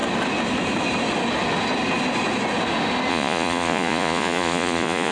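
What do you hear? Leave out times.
Freight train passing close by: a steady loud rolling rumble of tank cars and boxcars, with wheels clicking over rail joints.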